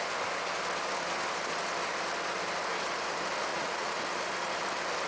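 A house fully involved in flames, burning with a steady rushing noise, over a faint low steady hum.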